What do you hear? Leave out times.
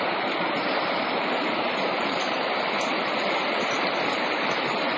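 Steady rush of river water flowing past floating ice pancakes, an even hiss.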